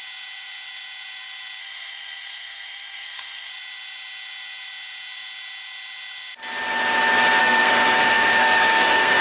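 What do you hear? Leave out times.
1982 Colchester 1800 manual lathe running steadily with a whine of several fixed tones while a tool turns down a tellurium copper spigot.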